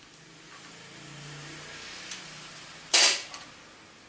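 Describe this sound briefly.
Blue sheet-metal tool case being shut: a couple of light clicks.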